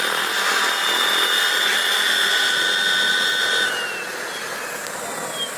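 Radio-controlled helicopter's motor and rotors running with a high, steady whine; about four seconds in it gets quieter and the pitch falls as the throttle comes back.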